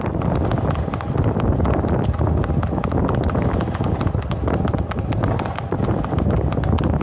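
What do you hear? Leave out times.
Steady running noise of a motor vehicle keeping pace, with wind on the microphone, and a horse's hooves clip-clopping on the paved road underneath.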